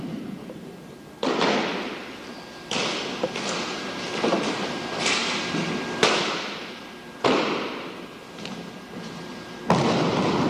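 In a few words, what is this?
drill rifle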